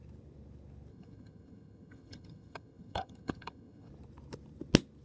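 Scattered small clicks and knocks of Pikmi Pop plastic toy cases being handled, closed and set down, starting about two seconds in, with the sharpest knock near the end.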